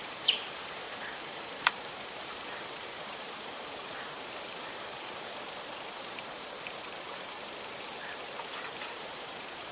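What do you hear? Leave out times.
Insects droning in a steady, unbroken high-pitched chorus.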